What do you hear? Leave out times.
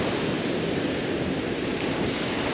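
Small ocean waves breaking on a sandy beach.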